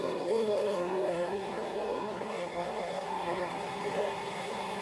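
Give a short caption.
CNC wood lathe hollowing the inside of a spinning wooden blank: a steady machine whine with the scraping of the cutting tool in the wood, swelling and easing as the tool works.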